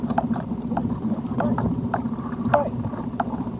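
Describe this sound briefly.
Steady low hum of a small boat's electric trolling motor, with irregular small ticks and slaps of water at the hull.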